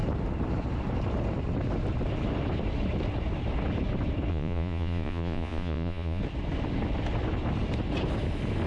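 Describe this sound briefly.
Steady wind rushing over the microphone of a camera on a road bike riding at about 32 km/h.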